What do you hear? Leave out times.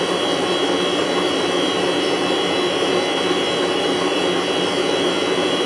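Electric hand mixer running steadily, its beaters whipping cream.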